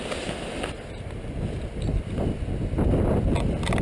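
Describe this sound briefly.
Wind and movement noise rumbling on a body-worn action camera's microphone while running on a dirt trail.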